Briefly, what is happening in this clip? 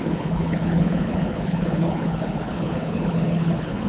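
Steady mechanical hum held at one low pitch over a continuous rumble, like a motor or engine running in the background.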